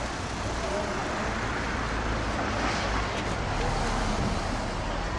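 Town street traffic: cars running along the road, a steady rumble of engines and tyres that swells a little about halfway through.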